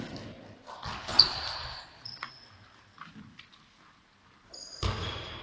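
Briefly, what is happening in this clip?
Handballs thrown at a goal in a sports hall: several sharp ball impacts with a hall echo.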